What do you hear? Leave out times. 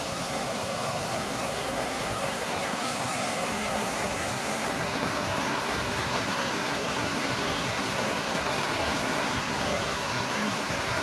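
Creek water rushing over rocks and small rapids: a steady, even rush of running water.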